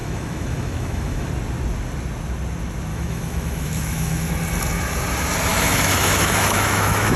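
Road and engine noise of a moving car: a steady low rumble with a faint engine hum. In the second half a rush of noise swells and fades over about three seconds.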